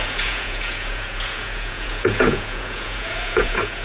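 Ice hockey play at the boards: sharp knocks of sticks and puck, two quick double knocks, about halfway through and again near the end, over a steady rink hum.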